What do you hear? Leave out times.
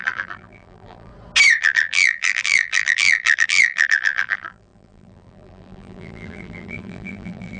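Grey francolin (teetar) calling: one sharp note, a short burst.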